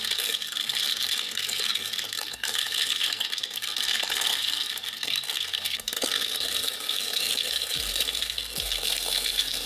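Shelled roasted peanuts poured into a plastic food processor bowl: a dense, continuous rattle of nuts clattering against the plastic and against each other.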